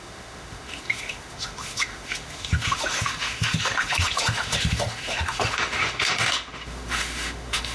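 Water poured from a plastic bottle into a saucepan, splashing for several seconds and stopping sharply about six seconds in. A steady low hum follows.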